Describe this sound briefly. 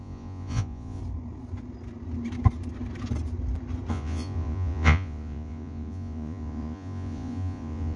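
Chinese cleaver chopping on a thick wooden chopping board.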